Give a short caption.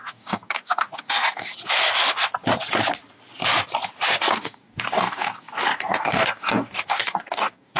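A sealed cardboard trading-card box being torn open by hand: a run of short tearing, scraping and cracking noises with brief pauses between them.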